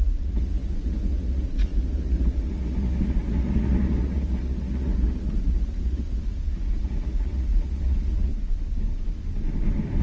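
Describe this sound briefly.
Muffled low rumble of shallow surf water heard through an underwater camera housing on the sandy bottom, swelling now and then as the water surges.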